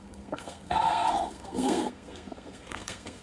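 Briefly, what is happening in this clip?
Close-up eating sounds of noodles in soup.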